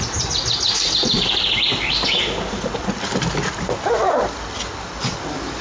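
A wild bird singing a fast trill of high chirps over the first half, then a short yip from the playing cocker spaniel puppies about three and a half seconds in.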